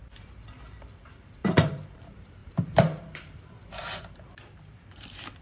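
Kitchen handling sounds: two sharp knocks of hard kitchenware set down or bumped, a second or so apart, followed by two short rustling scrapes.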